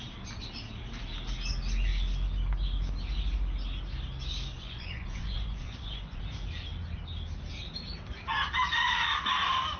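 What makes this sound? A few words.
rooster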